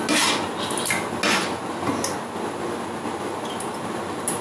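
A ladle knocking lightly against a pan and a glass bowl a few times as the milk mixture is scooped and poured.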